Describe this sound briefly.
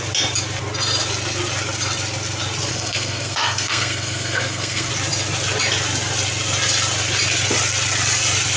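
A steel spatula stirring onion, curry leaves and peanuts frying in a stainless steel pressure cooker.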